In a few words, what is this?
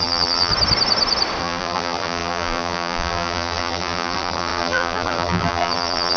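songbird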